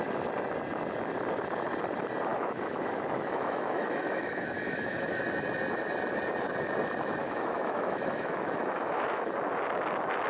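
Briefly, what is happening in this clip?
Electric skateboard motor whining under load while climbing a hill, with its wheels rolling on asphalt.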